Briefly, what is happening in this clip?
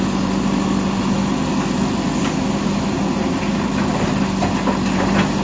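JCB backhoe loader's diesel engine running steadily under digging load, with a steady drone, as the backhoe scoops earth and dumps it into a pickup bed; occasional short knocks of soil and stones falling.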